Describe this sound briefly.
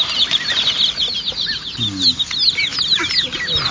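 A group of young chicks peeping continuously in short, high, falling cheeps.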